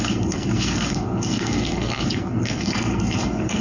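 Raw chicken pieces in a wet egg, flour and spice marinade being mixed in a metal bowl: faint, irregular squelching and sticky clicks.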